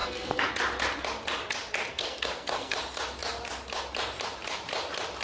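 Rapid, even tapping, about four to five sharp taps a second, kept up steadily.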